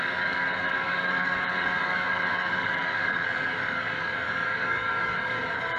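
Vintage 340 stock-class snowmobile's two-stroke engine held at high revs from on board, a steady whine drifting slightly down in pitch, over a rush of wind noise.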